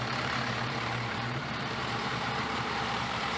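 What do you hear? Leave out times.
A vehicle engine idling steadily, with an even low hum.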